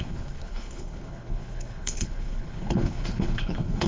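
Ring stretcher's steel mandrel and lever mechanism clicking and clinking as a silver ring is worked on it to round it out, a few scattered sharp metallic clicks.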